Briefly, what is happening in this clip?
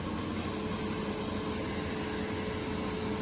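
Hitachi Zaxis hydraulic excavator's diesel engine running steadily under working load, heard close up.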